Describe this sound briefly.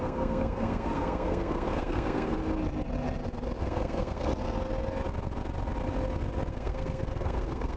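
Turbocharged 1999 BMW M3's straight-six heard from inside the cabin at full effort on track, its note rising as it accelerates and falling back several times.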